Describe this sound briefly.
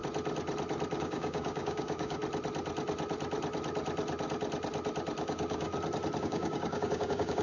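Computerized embroidery machine stitching out lettering on hooped vinyl.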